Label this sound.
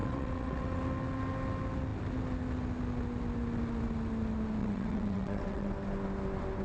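motorcycle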